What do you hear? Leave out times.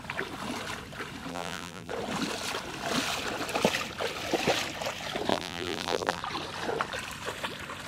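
Shallow water splashing and sloshing as a person wades through a flooded field with a fish trap on floating PVC pipes.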